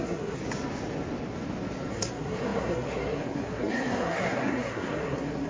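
Indistinct background voices of people talking over a steady room noise, with a brief sharp click about two seconds in.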